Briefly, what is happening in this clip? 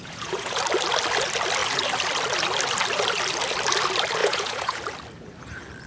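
Shallow stream rushing and splashing over stones right at the microphone.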